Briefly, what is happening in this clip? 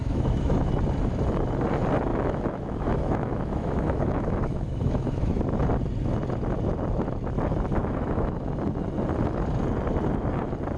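A motor vehicle's engine running steadily while driving over sandy ground, with wind buffeting the microphone.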